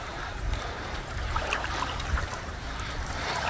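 Small waves lapping on a sandy lake shore, with light splashes every so often over a low rumble.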